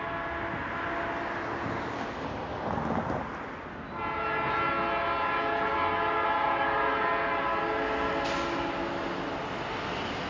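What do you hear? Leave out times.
Freight train's diesel locomotive horn sounding four long blasts, each a chord of several notes.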